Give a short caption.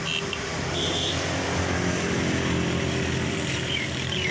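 A motor vehicle engine running with a steady pitch.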